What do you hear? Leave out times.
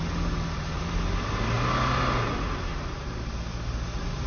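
MerCruiser 5.0 MPI fuel-injected V8 marine engine running out of the water, freshly refilled with oil after an oil change.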